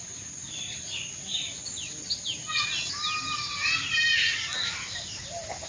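Outdoor bird chirping: many short sloping calls, busiest around the middle, over a steady high-pitched whine and a low background hum.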